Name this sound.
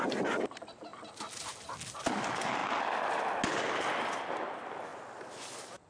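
shotgun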